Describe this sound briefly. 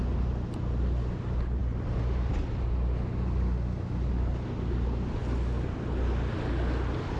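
Fishing boat's engine running with a steady low drone, pulsing evenly, over the rush of water from the wake along the hull.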